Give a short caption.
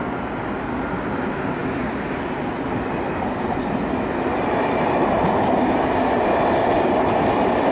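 Alstom Citadis tram rolling along its rails into a stop, its running noise getting louder as it draws near. After a sudden cut, a tram close by runs with a steady high whine over the rolling noise.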